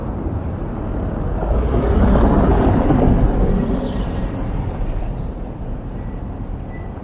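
A vehicle passing close by on a street: its noise swells to a peak about two and a half seconds in and then fades away. A faint thin high tone appears near the end.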